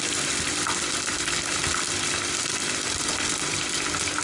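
Gond (edible gum) frying in hot ghee in a steel kadhai: a steady sizzle with scattered crackles as the pieces puff up.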